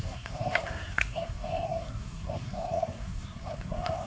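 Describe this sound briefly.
A bird calling faintly in the background.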